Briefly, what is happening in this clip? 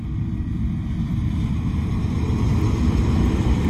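Two KiwiRail diesel-electric locomotives hauling a freight train, a low engine rumble growing steadily louder as they approach and pass close by.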